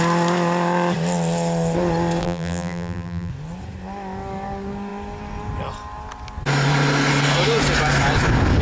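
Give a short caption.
Rally car engines at full throttle on a tarmac stage, revving high and stepping up and down through the gears.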